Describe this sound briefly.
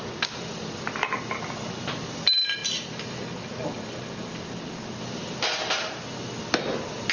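Blacksmith's hammer striking steel on an anvil.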